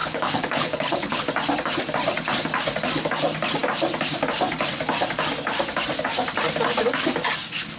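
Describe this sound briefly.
Oncilla quadruped robot trotting on a mat: a rapid, continuous clatter of its feet and leg joints.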